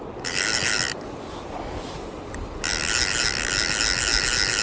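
Centrepin reel's ratchet check clicking rapidly as line is wound in on a hooked fish. It comes in two spells: a short one about half a second in, and a longer one from about three seconds in.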